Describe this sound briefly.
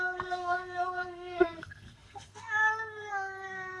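A cat yowling in long, drawn-out calls held at a steady pitch.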